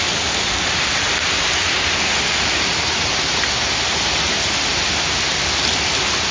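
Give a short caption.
Steady heavy rain falling on a street, lawn and trees, with a few sharper taps of drops landing close by.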